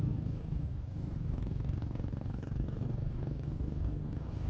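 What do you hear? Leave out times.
Wind rumbling steadily on the action camera's microphone while riding a bicycle along a road.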